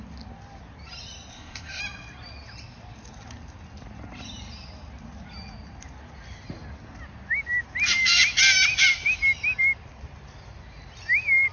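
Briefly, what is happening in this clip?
Long-billed corellas calling.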